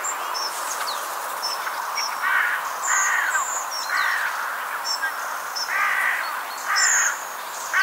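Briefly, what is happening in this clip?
Crow-family birds cawing in several runs of short, repeated calls, with thin high chirps of small birds over a faint steady rural background hiss.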